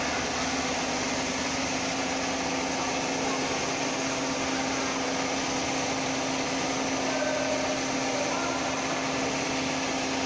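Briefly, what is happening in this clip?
Steady drone of factory machinery running: an even hiss with a constant hum underneath.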